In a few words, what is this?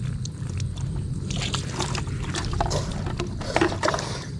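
pouring water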